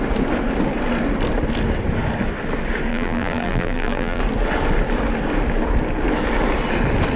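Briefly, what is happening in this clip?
Wind buffeting the microphone over the rolling rumble of mountain bike tyres on boardwalk planks, gravel and dirt trail, with a few sharp knocks and rattles from the bike.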